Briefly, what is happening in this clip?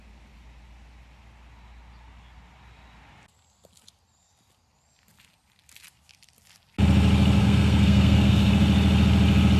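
Car driving, its engine and road noise steady and loud as heard from inside the cabin. The noise comes in two long stretches.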